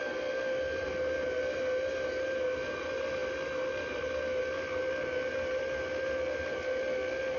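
Electric kitchen mixer running steadily while mixing dough, a loud, constant motor whine with no change in speed. A low hum joins it about half a second in.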